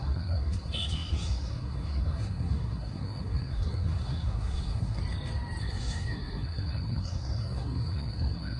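Steady high-pitched insect trill, typical of crickets, over low background rumble, with a few faint clicks.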